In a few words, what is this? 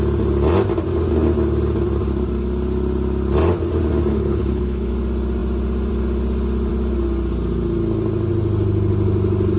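car engine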